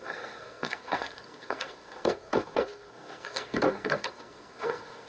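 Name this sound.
broom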